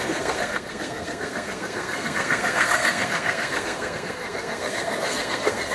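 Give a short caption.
A train moving along the rails.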